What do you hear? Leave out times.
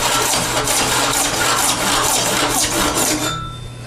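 Hand PVC saw cutting through 3-inch PVC pipe.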